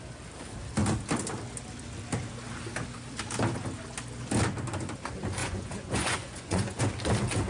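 Irregular knocks and clatters of hard things being handled, in a dense run from about half a second in until near the end, over a steady low hum.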